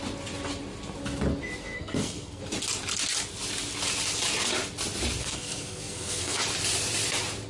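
Scattered knocks, clicks and short crinkling rustles of goods being handled in a grocery shop, over a steady low hum.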